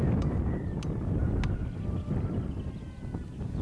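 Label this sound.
wind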